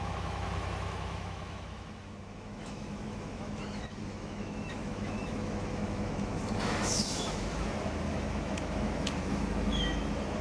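A large mobile crane's diesel engine running steadily as it lowers a load. A short hiss of air comes a little past halfway.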